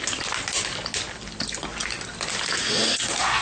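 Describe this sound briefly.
A plastic Sour Patch Kids candy bag crinkling in irregular crackles as it is handled and held up.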